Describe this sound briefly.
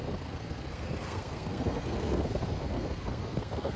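Motorcycle riding along at road speed, its engine and road noise mixed with steady wind noise on the microphone.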